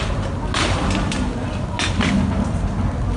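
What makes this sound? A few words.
cracks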